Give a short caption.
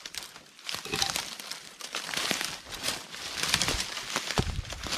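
Footsteps crunching through dry dead leaf litter and twigs while pushing through dense bare brush: a continuous, irregular crackling.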